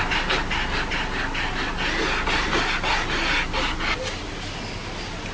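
Eraser rubbing back and forth over pencil lines on a canvas, in quick scratchy strokes about four a second, stopping about four and a half seconds in.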